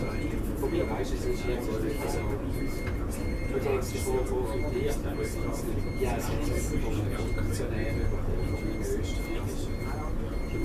train arriving zurich airport, diner
recorded in restaurant car. background: constant beeping from defective refrigeration. recorded june 8, 2008. - project: "hasenbrot - a private sound diary"